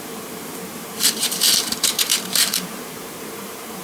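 Small wooden beads rattling and clicking against a clear plastic bead tray as fingers pick through them: a quick cluster of sharp clicks starting a little over a second in and stopping near the three-second mark.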